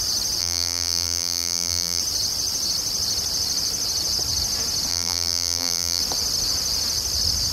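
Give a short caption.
A steady, unbroken, high-pitched chorus of insects.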